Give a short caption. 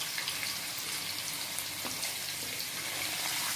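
Paneer cubes deep-frying in hot cooking oil in a kadhai on high flame: a steady sizzling hiss with small scattered crackles.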